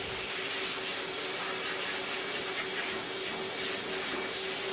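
High-velocity pet dryer blowing steadily through its hose: an even rush of air with a steady hum from the motor.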